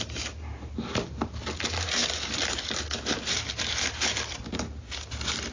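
A used paper coffee filter being torn by hand around the rim of a plastic lid: a run of short, irregular rips with paper crinkling.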